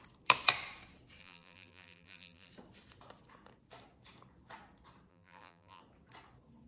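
Small clicks and rustles of fingers handling sticky tape and a broken ornament, with two sharper clicks about half a second and half a second in, then faint scattered ticks.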